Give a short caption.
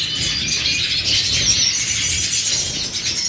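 A flock of aviary siskins (Spinus finches: black-headed, hooded, red and related species) twittering and singing together in a dense, continuous chorus of high trills and chirps.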